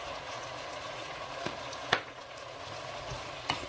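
Diced zucchini, onion and potato sizzling steadily in oil in a pot as they soften over medium-high heat, stirred with a wooden spoon that knocks against the pot a few times, the loudest knock about two seconds in.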